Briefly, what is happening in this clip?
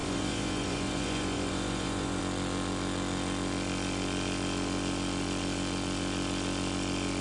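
Brass New Waat NW01 rocking-piston model engine running fast on compressed air from a small low-pressure compressor, a steady mechanical whirr.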